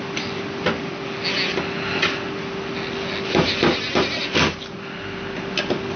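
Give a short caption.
Screws being driven with a cordless drill to fasten a metal hinge to a wooden hatch cover board.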